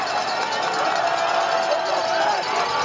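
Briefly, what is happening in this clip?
Stadium crowd noise with scattered indistinct shouting and voices, a steady din during a football play.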